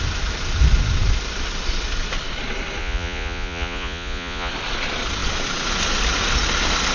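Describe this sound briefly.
A four-wheel-drive vehicle driving on a rough track. A heavy low rumble of engine and tyres.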